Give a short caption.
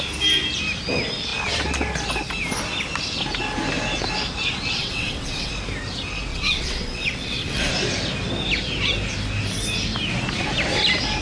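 Small birds chirping and twittering, many short high notes overlapping, over faint low background noise, with a couple of brief clicks.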